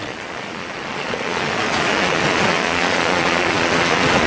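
Heavy rain pouring down in a steady hiss that fades in and grows louder over the first two seconds.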